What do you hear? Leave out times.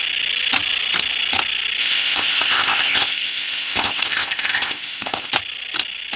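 Retro Nishijin Red Lion hanemono pachinko machine in play.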